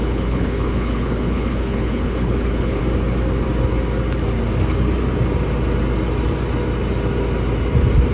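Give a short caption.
A vehicle engine idling steadily.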